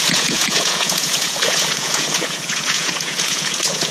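Dry reed stems and grass rustling and crackling as they are pushed through, with a run of sharp snaps, the loudest near the start and near the end.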